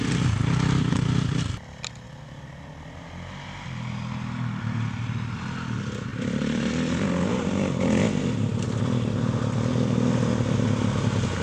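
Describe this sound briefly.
Honda CRF450 dirt bikes' single-cylinder four-stroke engines running and revving off-road, the pitch rising and falling with the throttle.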